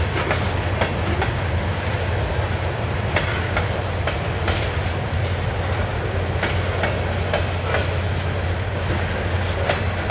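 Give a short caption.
Loaded covered hopper cars of a potash train rolling past at a steady speed: a continuous rumble of steel wheels on rail, with irregular clicks as the wheels pass over rail joints.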